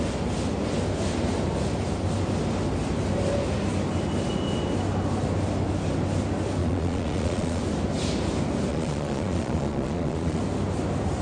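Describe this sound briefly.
A duster rubbing across a chalkboard in repeated back-and-forth strokes, wiping chalk writing off the board.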